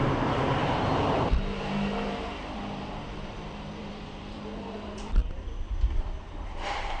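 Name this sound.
engine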